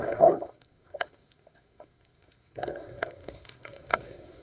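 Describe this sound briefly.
Underwater sounds picked up through a waterproof camera: muffled bursts of bubbling and water movement with scattered clicks and knocks.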